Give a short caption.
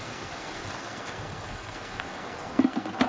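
Steady hiss of wind and surf on an open beach.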